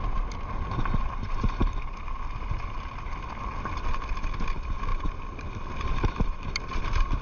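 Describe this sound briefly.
Electric mountain bike rolling fast down a loose gravel and rock track: tyres crunching over stones, the bike rattling, and sharp knocks as it hits rocks, over a steady high whine.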